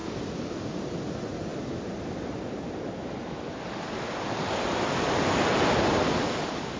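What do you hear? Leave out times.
Sea waves breaking on a beach.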